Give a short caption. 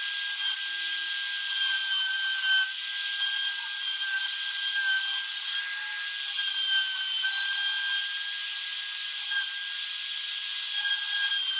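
Spindle of a homemade CNC router running with a steady high whine while its small end mill cuts into a wooden board, engraving letters, with the scrape of the cut wood beneath; the pitch sags slightly now and then.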